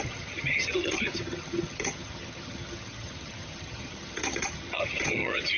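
A few faint, sharp clicks about a second apart, then a quick cluster of clicks near the end, like keys or a trackpad being pressed, with faint speech in the background.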